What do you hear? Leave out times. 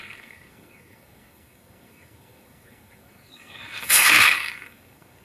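Repeated short hissing, rasping bursts from a leopard and a crested porcupine in a standoff.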